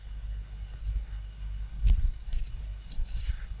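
Computer keyboard keys clicking as a command is typed: a few scattered, irregular keystrokes over a steady low hum.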